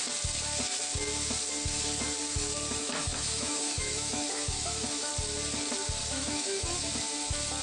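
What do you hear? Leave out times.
Diced onions frying in hot oil in a nonstick pan.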